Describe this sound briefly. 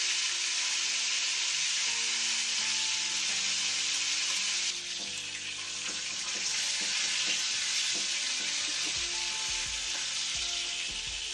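Chicken pieces frying in hot oil in a wok.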